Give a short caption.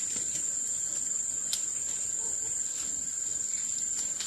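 Insects droning steadily at one high pitch, with scattered light clicks.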